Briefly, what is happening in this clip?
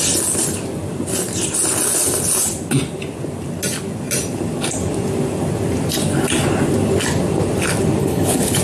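Metal fork clicking and scraping against a bowl while instant noodles are eaten, many short clicks scattered through, over a steady low hum.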